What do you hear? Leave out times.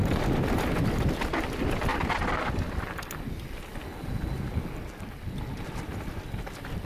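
Specialized Turbo Levo e-mountain bike rolling fast down a dirt and gravel trail: tyres crunching over loose ground and the bike rattling, with wind buffeting the action-cam microphone.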